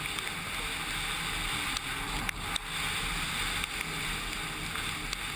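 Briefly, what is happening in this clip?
Sea-Doo RXT-X 260 RS personal watercraft's supercharged Rotax three-cylinder engine running at speed across choppy water. Its pitch holds steady.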